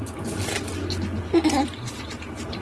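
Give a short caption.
A person biting into and chewing elote, corn on the cob coated in cream and cheese.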